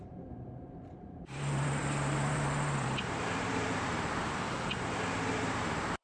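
A Volkswagen Eos car driving past, a steady rush of tyre and engine noise with a low engine hum that drops slightly in pitch as it goes by. It starts suddenly about one and a half seconds in, with two short ticks partway through, and cuts off abruptly near the end.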